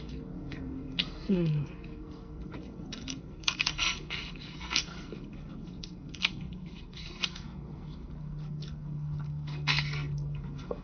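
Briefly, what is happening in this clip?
A person eating Dungeness crab and shrimp.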